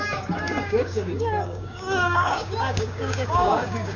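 Several people's and children's voices chattering and calling at once, none clearly in words, over a steady low hum.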